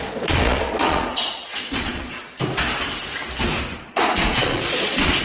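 Metal drywall stilts knocking and scraping on a bare concrete floor as the wearer steps about, in irregular thuds and scuffs.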